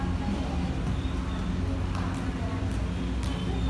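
A volleyball being passed back and forth, with a few sharp slaps of hands and forearms on the ball in the second half, over distant players' voices and a steady low background hum.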